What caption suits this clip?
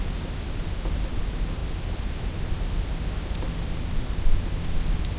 Quiet Ambience (near forest area)
Recorded somewhere in Krippen, Germany - the surrounding area was very quiet and full of trees. Sometimes you can hear a bird chirping and something that seems like somebody doing some wood related activity.
quiet, field-recording, ambience